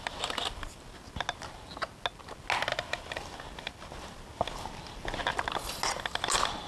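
Scattered crunches, clicks and knocks of footsteps on a debris-strewn floor while a camera tripod is picked up and handled, with a sharp knock near the end.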